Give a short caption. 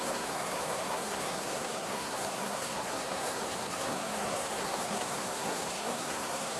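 Heavy rain falling steadily on a paved parking lot: a dense, even hiss of drops.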